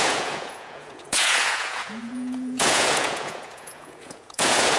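Four rifle shots, each a sharp crack followed by about a second of echoing tail, spaced roughly one and a half seconds apart.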